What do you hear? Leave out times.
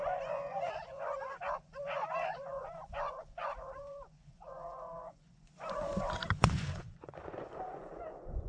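A pack of rabbit hounds in full cry on a running rabbit: many dogs baying and yelping over one another.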